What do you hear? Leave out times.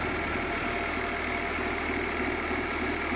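Yanmar 6CXL-DTGK six-cylinder turbocharged marine diesel engine running steadily.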